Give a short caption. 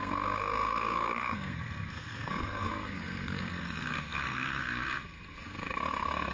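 Motocross bike engine heard from the bike itself, revving up and down as it accelerates and shifts, with several brief throttle-offs.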